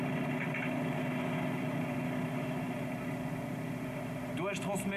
Rue Beppo de Massimi, Toulouse, France - the old radio station building
looped audio message from the old radio station building
on 7 December 1936 the station received the Following message " have cut power on aft right-hand engine "
from the Latécoère 300 christened Croix du Sud Flown by Jean Mermoz.
This was to be his last message before he disappeared over the Atlantic .
Captation : zoom h4n